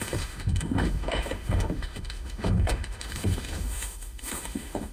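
Irregular thuds and knocks with a few sharp clicks, the loudest thud a little past the middle: footsteps and handling noise while moving into an aluminum cargo box.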